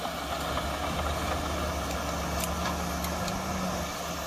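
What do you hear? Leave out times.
Heavy diesel engines of earthmoving machines, Komatsu bulldozers and dump trucks, running at work.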